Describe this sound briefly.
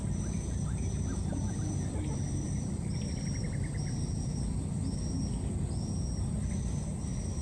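Outdoor ambience: a steady low rumble.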